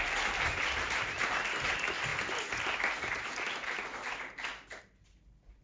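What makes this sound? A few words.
applause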